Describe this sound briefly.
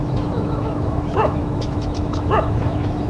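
About a dozen short animal calls at irregular intervals.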